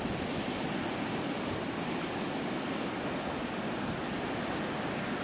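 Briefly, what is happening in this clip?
Sea surf washing against rocks, a steady rush.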